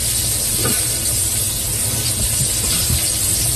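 Chicken pieces frying in hot grease, a steady sizzle. The grease is a little too hot.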